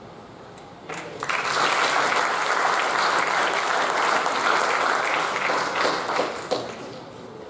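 Audience applause: a crowd clapping that starts about one and a half seconds in, holds steady for about five seconds and fades out near the end.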